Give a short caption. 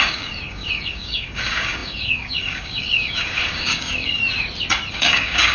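Hoes chopping and scraping into soil in irregular knocks, with birds chirping throughout.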